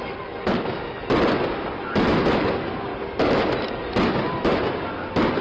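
Aerial firework shells bursting one after another: about seven loud bangs, unevenly spaced, over a constant noisy rumble.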